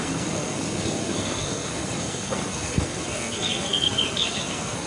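Steady outdoor background noise with a few faint high chirps, and a single soft low knock about two and a half seconds in.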